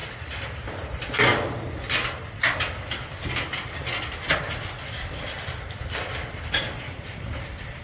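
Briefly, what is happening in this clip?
Footsteps on the wooden planks of a footbridge.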